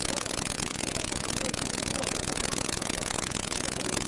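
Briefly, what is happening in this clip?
Loud, steady hiss-like noise from a badly distorted recording, with no distinct shots, bangs or voices standing out.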